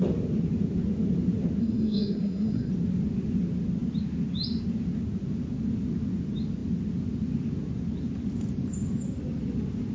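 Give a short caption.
Wild birds calling faintly.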